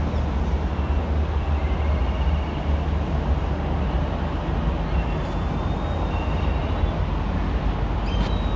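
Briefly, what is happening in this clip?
Steady low outdoor rumble with a faint hum, like distant engines or traffic.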